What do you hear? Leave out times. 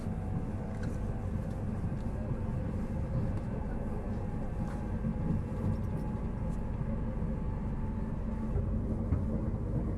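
In-car running sound of a JR Hokkaido 721 series 4000-subseries electric train with Toshiba GTO inverters: a steady low rumble of wheels on rail.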